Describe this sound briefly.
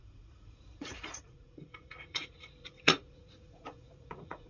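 Small wooden blocks, a wooden arm and a metal pin handled and fitted together on a plywood bench.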